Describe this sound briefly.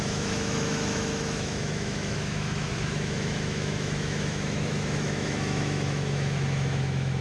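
Aerobatic biplane's piston engine and propeller heard from inside the cockpit, running steadily at power through the manoeuvres.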